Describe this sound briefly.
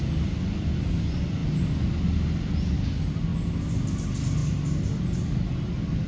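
Steady low rumble of outdoor background noise.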